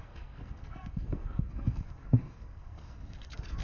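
Wind rumbling on the microphone, with scattered light knocks from handling the plastic airframe; the loudest knock comes a little past halfway.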